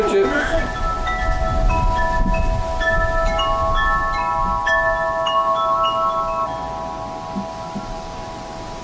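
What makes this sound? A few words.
wind chimes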